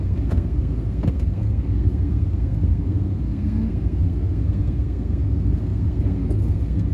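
Steady low rumble of a car running, heard from inside its cabin while parked, with a couple of faint clicks about a second in.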